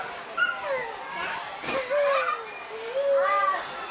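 Young children's high-pitched voices calling and babbling, with a single sharp knock about two seconds in and a louder drawn-out call near the end.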